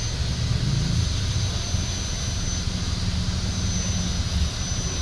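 Steady low mechanical rumble of a busy motorcycle repair shop, with a faint steady high whine above it.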